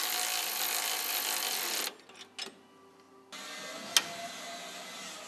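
Milwaukee M12 cordless ratchet running as it tightens the upper sway-bar-link bolt, stopping abruptly about one and a half seconds in. After that it is quieter, with a single sharp click a couple of seconds later.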